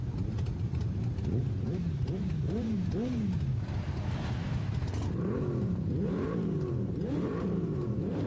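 Several motorcycle engines idling and being revved in repeated short throttle blips, the pitch rising and falling each time. From about halfway through, more engines rev at once, overlapping.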